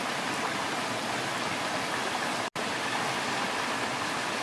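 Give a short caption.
Rushing stream water running over rocks, a steady noise broken by two brief gaps.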